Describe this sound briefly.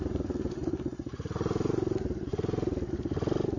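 Small 125cc geared ATV engine running under load, its revs rising and falling as it is ridden.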